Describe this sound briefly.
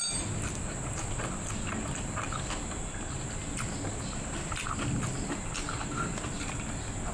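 Close-up eating sounds: chewing fried noodles with bean sprouts and crisp crunching bites of raw leafy greens, the crunches coming in short clusters.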